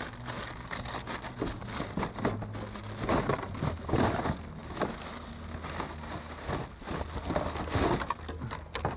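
Hands rummaging through packed trash in a dumpster: plastic bags rustling and crinkling while hard plastic and metal items knock and scrape, with a few louder knocks, the loudest about three, four and seven and a half seconds in.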